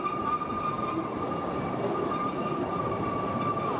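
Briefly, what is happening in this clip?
Small cave tourist train running along its rails: a steady rumble and rattle of the moving cars.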